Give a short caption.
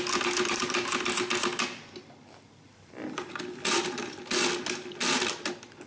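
Facit CM2-16 pinwheel calculator's mechanism clattering as it is worked by its hand crank.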